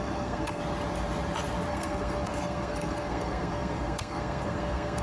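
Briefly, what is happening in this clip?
CNC cutting machine running through a cut: a steady hum with a constant mid-pitched tone, and sharp clicks at irregular moments, about eight in all.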